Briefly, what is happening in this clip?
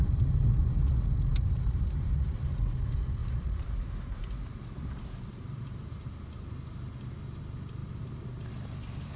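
Low rumble of engine and road noise inside a Toyota car's cabin while driving.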